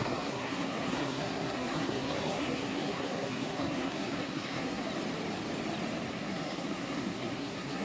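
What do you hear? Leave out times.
Busy road traffic: jeepneys, a truck, cars and motorcycles running and passing in a steady rumble.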